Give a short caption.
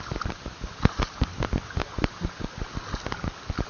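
Kayak being paddled: water splashing and lapping around the hull of an Oru folding kayak.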